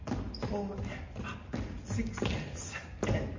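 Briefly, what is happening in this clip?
Sneakers thumping and scuffing on a wooden dance-studio floor as two dancers run through hip-hop footwork, with a man's voice calling along over the steps.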